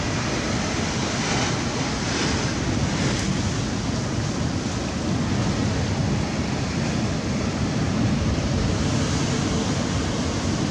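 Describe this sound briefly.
Sea surf washing against a rocky shore, with wind rushing over the microphone.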